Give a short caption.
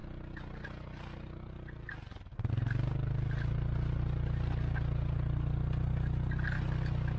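Polaris Ranger UTV engine running under load as it pulls a box blade with its ripper spikes lowered, the spikes and blade scraping through soil, sticks and roots with scattered clatter.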